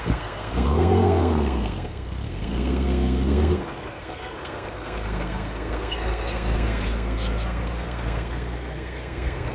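Loaded dump truck's diesel engine revving up and back down twice, then running steadily at low revs as the truck pulls away over rough dirt. There are a few light rattles or knocks about 7 seconds in.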